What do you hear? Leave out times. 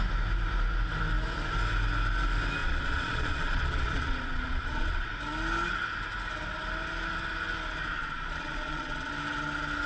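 1979 Arctic Cat El Tigre 6000 snowmobile's liquid-cooled Suzuki 440cc two-stroke engine running under way, its note rising and falling as the throttle is worked.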